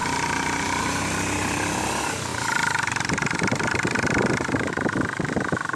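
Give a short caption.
Motorcycle engine running as the bike rides over a rough dirt track, its pitch drifting up and down with the throttle, over loud rumbling noise from wind and the bumpy road.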